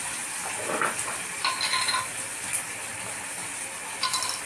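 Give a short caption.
Chopped tomatoes, onion and green chillies frying in oil in a kadhai, with a steady sizzle. A steel spatula stirs them, clicking and scraping against the pan a few times.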